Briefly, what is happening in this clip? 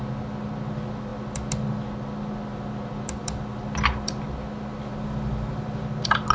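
Scattered computer keyboard keystrokes and mouse clicks, a few at a time with pauses between, over a steady low hum.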